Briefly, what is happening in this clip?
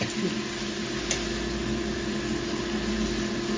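Water spinach sizzling in a hot frying pan as it is stir-fried with a wooden spatula, over a steady low hum.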